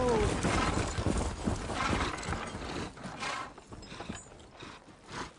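Horse-drawn stagecoach slowing to a stop on snow: hooves clopping with the rattle and creak of harness and coach, fading out as the team halts. A falling call sounds right at the start.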